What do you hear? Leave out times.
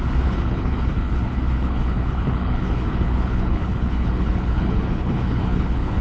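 Motorcycle engine running steadily at a constant speed while riding, under a steady rush of wind and road noise.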